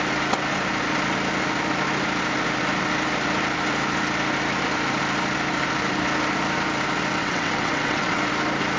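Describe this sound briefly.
Band sawmill's engine running steadily under load as the mill cuts.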